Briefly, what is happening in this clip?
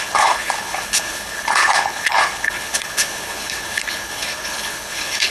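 Light taps and clicks of a paintbrush against a plastic watercolour paint tray, paper and a plastic water cup, coming in small clusters.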